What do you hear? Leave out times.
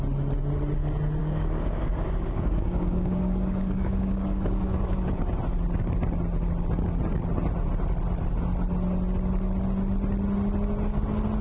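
Mid-mounted 2.0-litre turbocharged four-cylinder engine of a 1993 Toyota MR2 Turbo, heard from inside the cabin under hard track driving: revs rise and fall through the corners.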